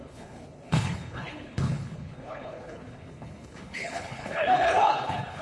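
A volleyball struck hard about a second in, a serve, followed by a second, softer hit just under a second later, each ringing briefly in a large gym hall.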